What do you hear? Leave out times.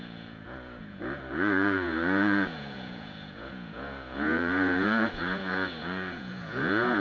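Honda CRF250 dirt bike's four-stroke single-cylinder engine, heard close up from on the bike, revving hard and easing off again and again as the throttle is opened and shut, its pitch climbing and dropping. It has five loud surges.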